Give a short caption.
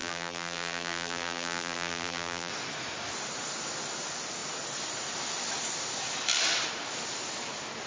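Steady rumble and hiss of heavy machinery at work.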